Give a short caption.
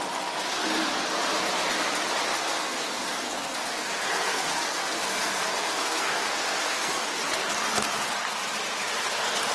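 Lionel toy train running on three-rail steel track, heard close up: a steady rolling rumble and whir of wheels and electric motor.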